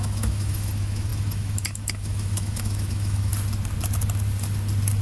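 Computer keyboard keys clicking in short, irregular runs of typing over a steady low electrical hum.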